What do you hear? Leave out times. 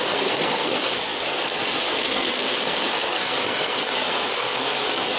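Cabin noise on the upper deck of an Alexander Dennis Enviro400 double-decker bus on the move, sped up fourfold: a dense, steady rush with frequent sharp rattles and knocks.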